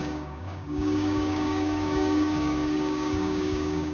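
Steam locomotive whistle blowing twice: one blast cuts off about half a second in, then a longer blast of several tones with a hiss of steam starts about a second in and holds for about three seconds.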